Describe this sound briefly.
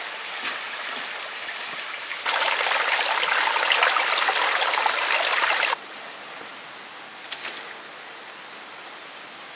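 Running water.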